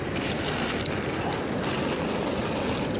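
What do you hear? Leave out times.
Steady rush of a shallow river flowing over rocks, with a few faint rustles as a plastic bag is handled.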